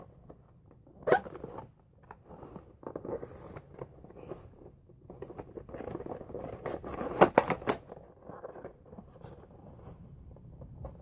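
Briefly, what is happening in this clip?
Cardboard packaging being handled and opened: irregular rustling, scraping and tearing, with a few sharp knocks along the way.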